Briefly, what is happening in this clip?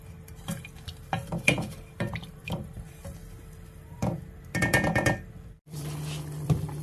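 Wooden spoon stirring chicken soup in a stainless steel stockpot: irregular knocks and scrapes against the pot.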